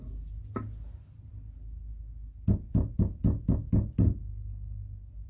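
A paintbrush whose bristles are rock hard with old dried paint, knocked against a wooden box: one knock about a second in, then seven quick knocks at about four a second.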